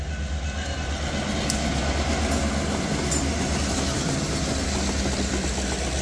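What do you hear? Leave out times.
Reading & Northern EMD F-unit diesel locomotive 270 sounding its horn at a grade crossing: a long blast.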